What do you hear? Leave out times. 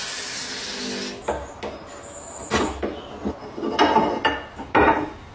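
Rusty cast-iron Husqvarna No. 22 meat grinder being taken apart.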